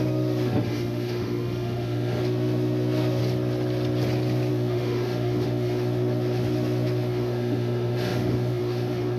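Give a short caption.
Yamaha 15 hp outboard motor driving a small fibreglass boat through choppy sea.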